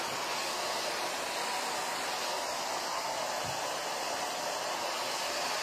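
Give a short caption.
Handheld hair dryer running steadily at full power, blowing on a canvas of wet acrylic paint.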